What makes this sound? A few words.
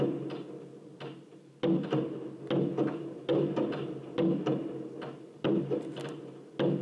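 fireworks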